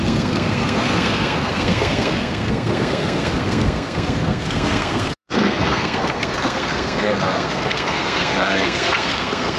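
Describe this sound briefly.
Small waves washing and splashing against the jetty's rocks, with wind buffeting the microphone.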